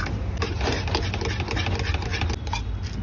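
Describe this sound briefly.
Metal spoon clicking and scraping against a bowl as a thick marinade is stirred, a rapid irregular run of clicks over a steady low rumble.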